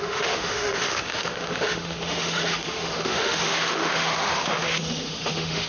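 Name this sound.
ice skates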